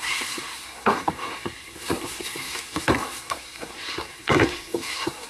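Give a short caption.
Hands mixing and kneading bread dough in a large glazed earthenware dish: irregular knocks, slaps and clicks against the clay as flour and water are worked together.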